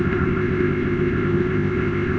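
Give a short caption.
Sig Kadet LT-40 model airplane's small engine running close to the microphone with its propeller turning, mostly at a steady speed.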